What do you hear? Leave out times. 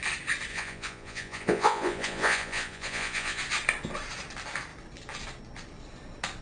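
Balloons rubbing and scraping against each other as a small twisted-balloon rose is pushed into the neck of a clear balloon, uneven and in spurts.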